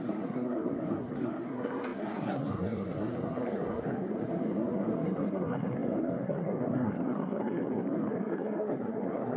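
Sukhoi Su-35 fighter jet's twin Saturn AL-41F1S turbofan engines running in a loud, steady roar during a display flight. The higher hiss fades about halfway through while the deep roar carries on.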